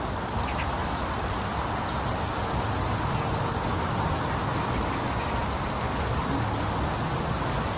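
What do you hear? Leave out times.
Very heavy rain falling steadily on a village lane, tile roofs and leaves: an even hiss that grows a little louder late on.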